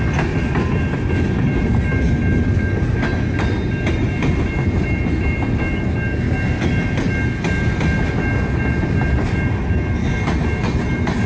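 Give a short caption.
Covered hopper grain cars of a long freight train rolling past close by: a steady rumble of steel wheels on the rails with scattered clicks and clacks, and a steady high whine running over it.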